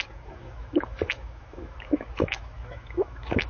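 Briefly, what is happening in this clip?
A person eating: wet chewing and lip smacks, a series of short, irregularly spaced smacks and clicks.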